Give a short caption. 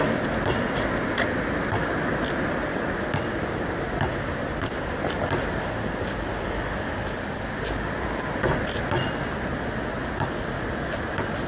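Basketball hitting the hoop and bouncing on an outdoor asphalt court.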